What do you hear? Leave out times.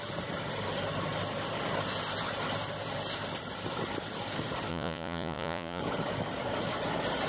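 An engine running steadily at an even level for the whole stretch, with no change in speed.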